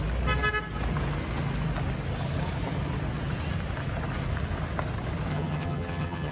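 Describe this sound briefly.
Road traffic passing close by on a rough dirt road.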